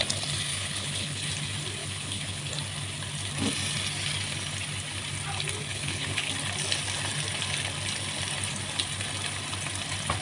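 Dried anchovies frying in hot oil together with sliced garlic and shallots in an aluminium wok: a steady sizzle with fine crackling.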